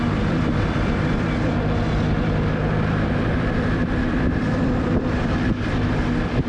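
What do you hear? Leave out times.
Snowmobile engine running steadily under way over snow, its note shifting with the throttle.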